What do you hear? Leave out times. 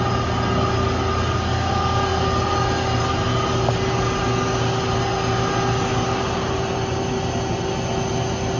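Steady machine hum with a few constant whining tones over a low rumble, from a powered-up Mazak Smart 350 CNC turning center idling.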